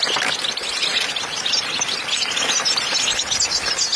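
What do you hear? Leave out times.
A flock of European goldfinches chirping and twittering as they are let out of their crates.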